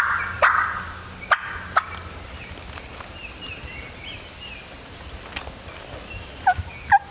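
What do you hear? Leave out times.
Wild turkey calls.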